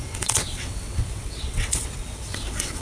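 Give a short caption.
Irregular small sharp clicks and ticks from peeling foam adhesive dimensionals off their backing sheet and pressing them onto a piece of patterned card stock.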